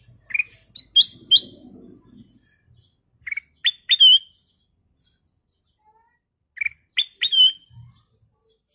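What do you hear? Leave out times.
Ruby-throated bulbul (kutilang emas) singing.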